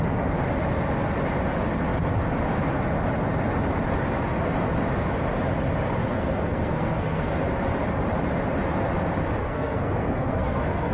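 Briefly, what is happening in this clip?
Car driving along, with a steady low rumble of tyre and engine noise.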